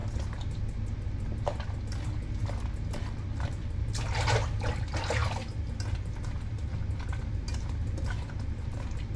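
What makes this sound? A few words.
food kneading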